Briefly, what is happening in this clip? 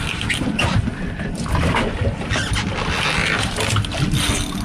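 Water slapping and lapping against the hull of a drifting fishing boat, with scattered small splashes and knocks.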